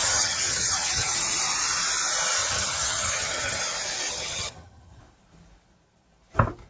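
Burger patties sizzling in a nonstick frying pan, a steady hiss that cuts off suddenly about four seconds in. After that it is near quiet, with a single sharp knock about six seconds in.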